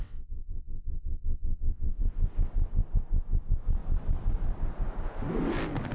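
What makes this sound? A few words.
car engine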